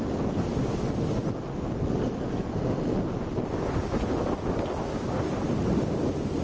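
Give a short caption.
Wind buffeting the camera microphone: a loud, uneven rush of noise that rises and falls without a break.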